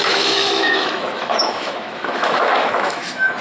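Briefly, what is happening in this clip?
Ride-on toy tractor and its two loaded toy trailers rolling over brick paving.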